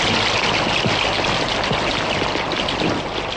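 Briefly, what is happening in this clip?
Rain falling.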